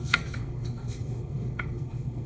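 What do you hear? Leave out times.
Light clicks and taps of an AR-15 rifle with a Magpul MOE handguard being handled and turned over in the hands.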